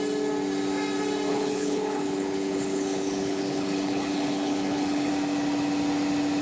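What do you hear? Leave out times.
Anderson CNC router running, with a steady hum and whine from its spindles and drives and the noise of a router bit cutting a wood panel.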